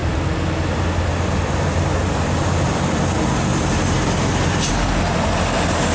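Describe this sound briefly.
A heavily loaded Hino 500 truck's diesel engine pulling uphill, growing louder as it nears.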